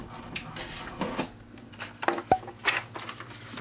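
A run of separate small clicks, taps and knocks of objects and paper handled on a desk.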